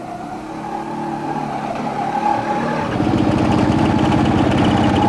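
A motor vehicle engine running, growing steadily louder with a pulsing rumble from about three seconds in.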